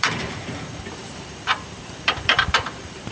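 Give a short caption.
Sharp metal clicks of a wrench on the oil drain plug of a Briggs & Stratton flathead engine as the plug is worked loose for an oil change.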